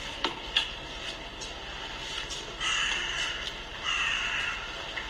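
A crow cawing twice, about three and four seconds in, each caw lasting under a second. Two sharp clicks come just before the first second.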